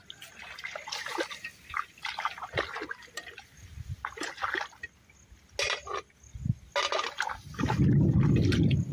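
Small splashes and sloshing of hands working in shallow rice-paddy water while snails are picked, with a couple of sharp clicks about five and a half and six and a half seconds in. A louder low rumble sets in near the end.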